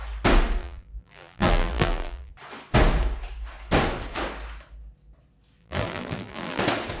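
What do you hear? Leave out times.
Sealed plastic snack bags crinkling as they are dropped one after another onto a table.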